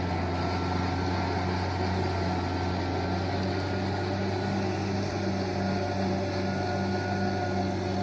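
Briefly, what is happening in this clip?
Compact tractor's diesel engine running under load while driving a rotary tiller, with a high whine above the engine note.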